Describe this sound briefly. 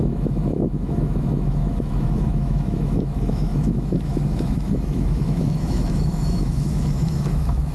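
Steady low rumble of wind buffeting the microphone, mixed with road noise, during a bicycle ride.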